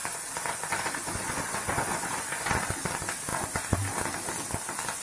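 Tempering in hot oil in a kadai: green chillies, cashews, mustard seeds and dals sizzling steadily, with many small crackling pops throughout.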